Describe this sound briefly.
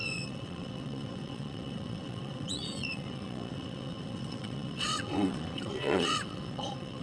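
Birds calling: about ten short, harsh caw-like calls spaced out over the stretch, a few of them high, falling squeals, over a steady low background rumble.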